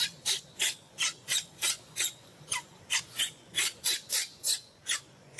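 Baby macaque screaming in distress while writhing on its back in a tantrum: short, shrill squeals repeated about three times a second, with a couple of brief pauses.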